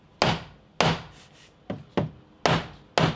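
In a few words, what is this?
mallet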